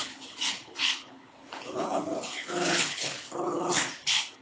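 Two small dogs growling in short bursts as they play-fight, with quick snaps in between.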